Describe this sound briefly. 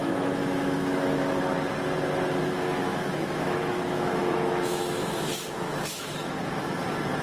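InterCity 125 (HST) with diesel power cars approaching on the main line.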